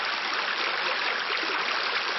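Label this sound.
stream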